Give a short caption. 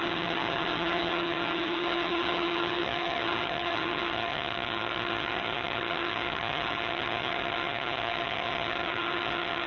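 RC plane's motor and propeller heard from the onboard camera, loud and close.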